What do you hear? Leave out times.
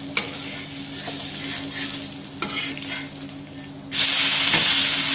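An uttapam sizzling in oil on an iron tawa, with a few clicks and scrapes of a spatula.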